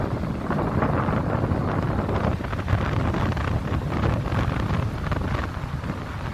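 Sea surf washing up a sandy beach, a steady rushing wash of waves, with wind buffeting the phone's microphone and adding a low rumble.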